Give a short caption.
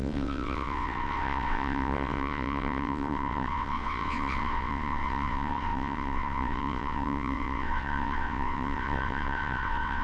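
Car engine held at high revs while the rear tires squeal continuously through tight donuts, heard from inside the cabin.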